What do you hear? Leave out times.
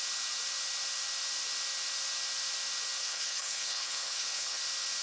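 Homemade CNC router's spindle running steadily, a high whine with a hiss as its bit mills trace outlines into a copper-clad circuit board.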